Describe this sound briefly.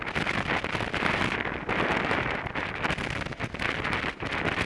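Wind buffeting the microphone of a camera on a moving motorcycle, over the bike's engine and road noise, steady with a few brief dips in level.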